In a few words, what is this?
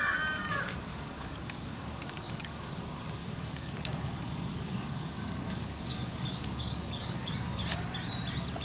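rooster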